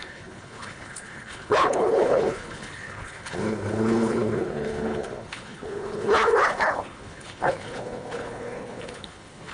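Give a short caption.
A dog barking on and off in short, sharp barks, sometimes two or three in quick succession.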